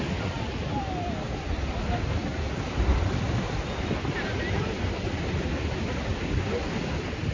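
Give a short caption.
Busy beach ambience: a steady rush of small waves and wind with the indistinct voices of many people chatting around.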